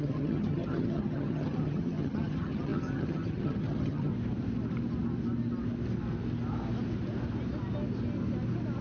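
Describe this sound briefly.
Steady low drone of a boat's engine heard on board, with background voices chattering.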